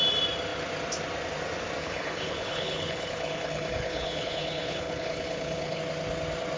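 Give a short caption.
A steady mechanical hum, with a few short high-pitched chirps and occasional sharp clicks.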